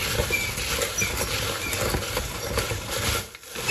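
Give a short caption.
Hand-cranked metal meat grinder crunching dry golden sticks into fine crumbs: a dense, continuous crackling and grinding with a few short breaks.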